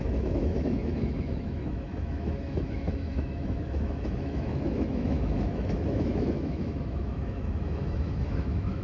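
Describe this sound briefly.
Freight train covered hopper and tank cars rolling past close by: a steady, loud rumble of steel wheels on the rails, with the clatter of wheels over rail joints.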